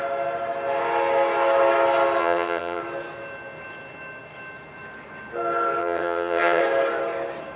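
Locomotive air horn of an approaching Sounder commuter train, sounding a chord of several tones. It gives a long blast of about four seconds, then a second, shorter blast of about two seconds starting around five seconds in.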